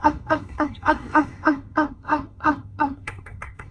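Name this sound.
duckling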